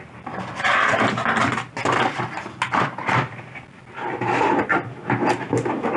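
Cardboard packaging being handled and the box lid slid down over the box: irregular scraping and rustling of cardboard, with a few sharp knocks around two and a half seconds in and again near the end.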